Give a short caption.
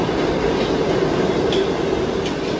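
R68A subway train running into the station alongside the platform.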